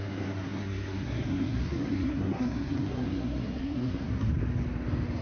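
An engine running with a steady low hum and rumble, holding an even pitch.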